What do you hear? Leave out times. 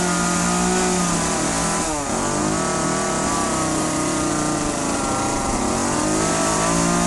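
Chainsaw carving into a wooden log, its engine revving up and dropping back over and over as the chain bites.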